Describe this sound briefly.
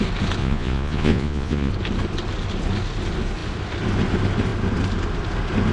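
Riding noise from a camera on a moving bicycle: steady low rumble of wind and tyres on the road.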